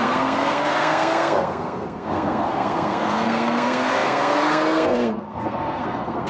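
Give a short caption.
2020 Porsche Macan Turbo's 2.9-litre twin-turbo V6 driving at speed with steady tyre and road noise.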